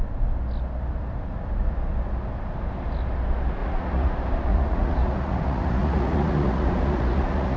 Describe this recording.
Listening to the soundscape at the recycling centre. Great drone/hum from Irish cement across the road. #WLD2018